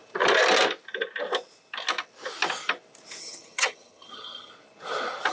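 A ladder being handled and set up: a loud rattle about half a second in, then scattered clicks and knocks, with one sharp click near the 4-second mark.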